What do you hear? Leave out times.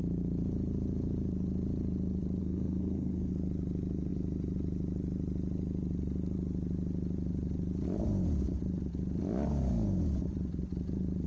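Benelli 302R's 300 cc parallel-twin engine running through a replica Akrapovic slip-on muffler: idling steadily.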